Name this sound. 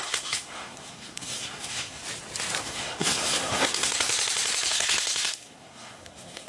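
airsoft gun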